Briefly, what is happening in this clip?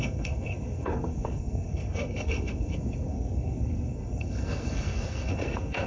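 A small stick scraping and rubbing back and forth as it spreads thick glue along a fingerboard rail on plastic toy bricks. Faint scratching.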